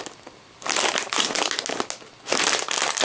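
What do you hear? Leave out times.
Foil-laminated snack pouch crinkling in the hands as it comes out of its paperboard carton.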